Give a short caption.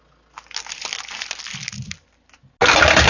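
A car tyre rolling over and crushing objects in a string of short separate takes.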